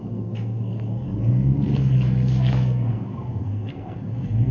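Low engine rumble with a steady hum. It swells and rises a little in pitch about one and a half seconds in, falls back about three seconds in, and swells again near the end.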